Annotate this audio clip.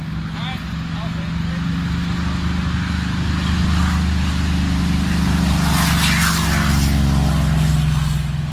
Sound effects > Vehicles
A Corsair passing by. Recorded at the Military Aviation Museum at Virginia Beach in Summer 2021.